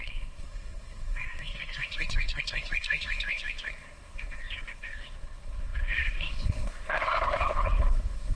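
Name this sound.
wild turkey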